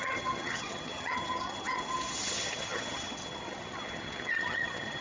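A handful of short, faint animal calls, one at a time, the loudest about four and a half seconds in, over a thin steady high-pitched whine.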